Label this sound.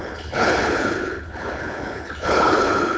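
breathing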